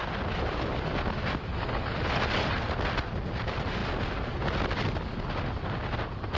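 Steady wind noise buffeting the microphone of a scooter rider cruising at about 70 km/h, a dense low rumble with no breaks.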